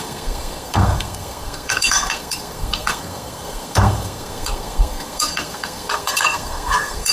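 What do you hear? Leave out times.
Metal spoon tapping and clinking against a small glass bowl and the pan as spicy seasoning paste is scraped out and stirred into boiling broth, in quick runs of taps, over the steady bubbling of the broth.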